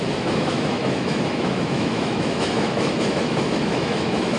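Steady train noise at a Shinkansen station platform: an even, unbroken noise with no clear rhythm.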